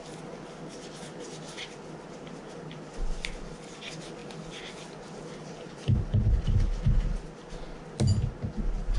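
Small parts and tools being handled during a spinning-reel strip-down: faint light ticks, then soft knocks a little past halfway, one sharp click about eight seconds in, and a few more knocks.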